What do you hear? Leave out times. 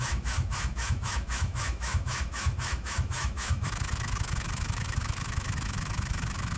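Stepper motor of a homemade automated PCB machine driving its photoresist exposure carriage along a linear rail.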